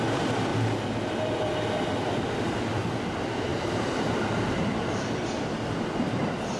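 Electric commuter train (multiple unit) running along a station platform: a steady, loud rumble of wheels and traction motors.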